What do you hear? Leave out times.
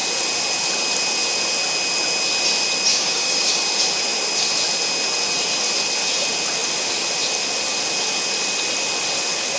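Steady noise of a water pump and running water, with a faint steady high-pitched whine over it.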